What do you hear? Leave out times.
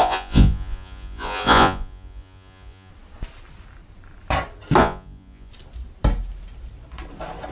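Rusty metal parts and screws of an old filmstrip viewer being handled and set down on a wooden workbench: scattered knocks and clinks.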